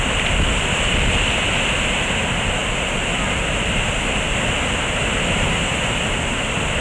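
A river in fierce flood rushing through the arches of a bridge and churning into a standing wave: a loud, steady, unbroken rush of water.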